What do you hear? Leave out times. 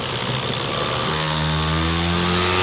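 Tiny clear-plastic air engine from a 1986 Tomy Air Jammer toy car, running on compressed air at 80 psi.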